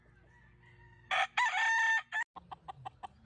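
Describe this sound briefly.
Several gamecock roosters crowing and clucking, often overlapping.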